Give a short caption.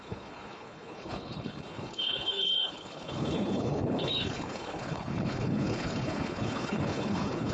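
Thunder rolling in a heavy rainstorm, with several low rumbles swelling and fading over a steady wash of rain and traffic noise.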